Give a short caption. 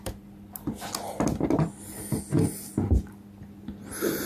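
Small plastic clicks and taps from hands and a pointed tool working the odometer mechanism of a Citroën AX Jaeger mechanical speedometer.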